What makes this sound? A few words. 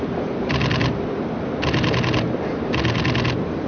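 camera shutter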